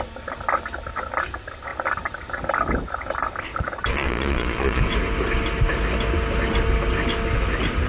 two hydrophonic microphones (stereo) lowered into water over a wall.
United Kingdom, European Union, 5 March 2013, 12:45